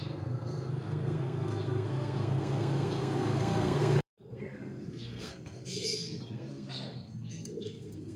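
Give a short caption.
Small birds chirping on and off over a steady low hum that grows louder.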